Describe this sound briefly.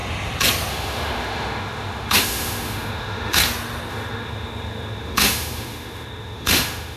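Multi-shot consumer firework cake firing in sequence.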